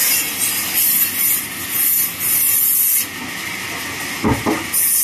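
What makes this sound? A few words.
log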